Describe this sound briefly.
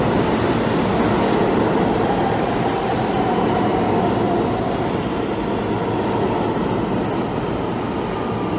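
R160 subway train pulling into an underground station: the rumble builds as it approaches.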